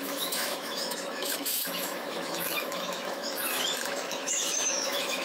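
Small plastic cap being handled, and granular fertilizer tipped from it into a glass jar of water: light clicks, rattles and pattering, the loudest cluster about one and a half seconds in.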